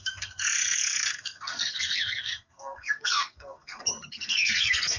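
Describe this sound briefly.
Many birds of a mixed-species aviary calling over one another: harsh squawks broken up by quick chirps and short rising whistled notes.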